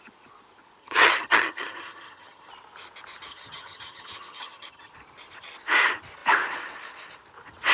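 A man's breathing close to the microphone: four short, hissy breaths spaced a few seconds apart, with faint ticking and scratching between them.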